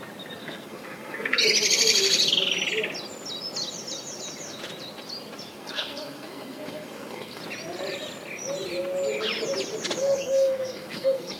Chemin des Ronferons, Merville-Franceville-Plage, France - Birds during the pandemic
From the window, birds during the covid-19 pandemic, Zoom H6 & Rode NTG4+
France métropolitaine, France, 20 April 2020